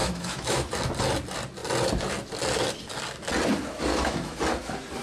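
A serrated bread knife sawing back and forth through a crusty loaf of home-baked bread on a wooden board, in repeated rasping strokes about two a second.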